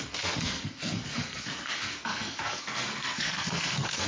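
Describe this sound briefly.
A dog's paws and claws clicking and knocking on wooden stairs, a quick, uneven run of footfalls.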